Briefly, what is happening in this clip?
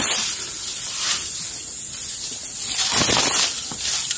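Tall dry grass rustling and swishing in a few bursts as someone moves and bends in it.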